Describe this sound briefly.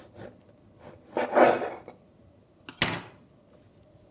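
Kitchen utensils and dishes clinking and knocking during food preparation: scattered separate taps and clatters.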